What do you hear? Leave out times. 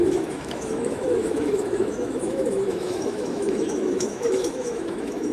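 A flock of domestic pigeons cooing, many overlapping coos at once.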